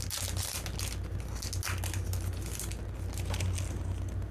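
Foil Yu-Gi-Oh Lightning Overdrive booster pack being torn open and crinkled: a quick run of sharp crackles in the first two seconds, thinning out after that, over a steady low hum.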